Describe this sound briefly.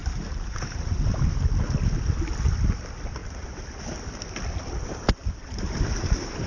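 Wind buffeting the microphone in a rumble that rises and falls.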